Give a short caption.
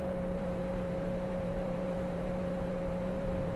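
Samsung R32 air source heat pump outdoor unit running at part load, not yet at full output: a steady fan and compressor hum with two constant tones, one low and one higher, slightly echoey.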